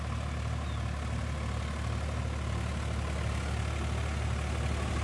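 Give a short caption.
Sonalika DI 47 4x4 tractor's diesel engine running steadily under load, pulling a Shaktiman rotavator whose blades churn the mud and water of a flooded paddy field.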